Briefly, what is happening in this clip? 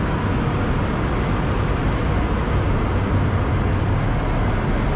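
Steady machinery din of a ship's engine room, the running plant blending into one unbroken drone, with a few faint high steady whines over it.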